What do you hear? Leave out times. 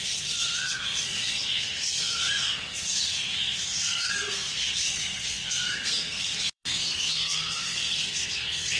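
Many small cage birds chirping and chattering continuously.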